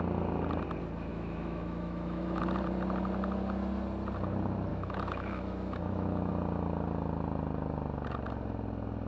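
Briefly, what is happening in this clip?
Suzuki DL650 V-Strom's 645 cc V-twin with a titanium Akrapovic exhaust, running on the move.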